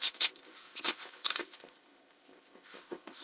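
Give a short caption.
Wood being handled and pushed against a wall, with tools picked up and set down. This comes as a string of separate rubbing and scraping bursts.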